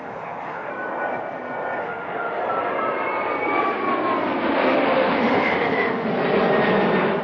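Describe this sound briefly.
Airbus Beluga's twin turbofan engines as the jet passes by.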